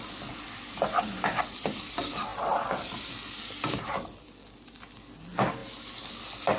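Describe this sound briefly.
Chicken pieces frying with curry powder in a saucepan, sizzling while a spatula stirs and scrapes them, with sharp knocks of the spatula against the pot.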